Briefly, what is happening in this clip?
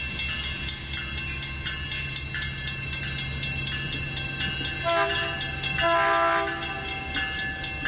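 Caltrain commuter train rolling past a grade crossing, its wheels rumbling and clattering steadily over the rails while the crossing's warning bell rings.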